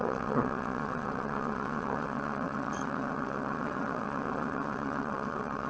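Old van's engine idling steadily, heard from inside the cab while it sits stationary in gear.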